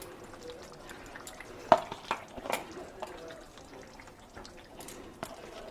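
Hot chicken curry in a steel kadhai faintly sizzling on its own heat with the gas off, with a few light clicks and taps over it, the sharpest about one and a half seconds in.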